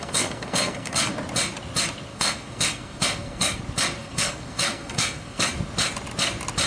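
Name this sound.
diaphragm pump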